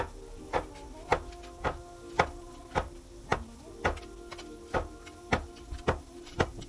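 Hammer blows, evenly spaced at about two a second, with a steady low hum of tones underneath.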